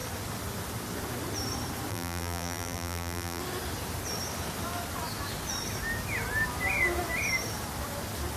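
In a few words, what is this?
thrush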